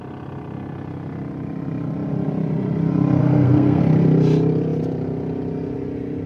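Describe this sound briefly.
Engine and road noise heard inside a moving car's cabin, a steady low drone.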